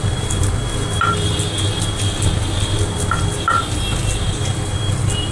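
Wooden masher tamping a crumbly flour-and-dry-fruit mixture into a glass baking dish: soft pressing and scraping over a low steady hum, with three sharp ringing clinks as the tool knocks the glass, once about a second in and twice in quick succession between three and four seconds.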